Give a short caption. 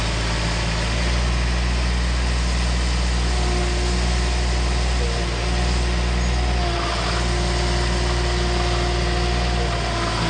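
Bobcat skid-steer loader's diesel engine running, its note shifting as it drives up and lifts its bucket over the wall.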